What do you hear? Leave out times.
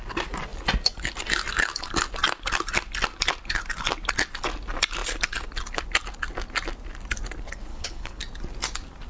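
Close-up crunching and chewing of raw marinated small crabs, the shells cracking between the teeth in a dense run of crackles. Wet sounds of crabs being pulled apart in the sauce mix in.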